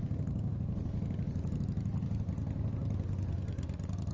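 A motorcycle engine running steadily at a constant, unchanging pitch.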